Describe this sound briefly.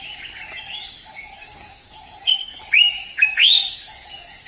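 Birds chirping.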